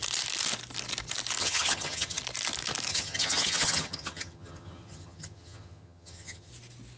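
Foil hockey card pack wrapper being torn open and crinkled, a dense crackling that lasts about four and a half seconds, followed by only faint handling sounds from the cards.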